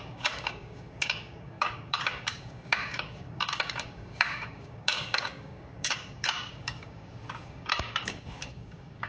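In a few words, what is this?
wrench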